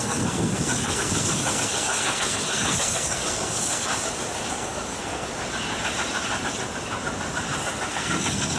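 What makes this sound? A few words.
steam train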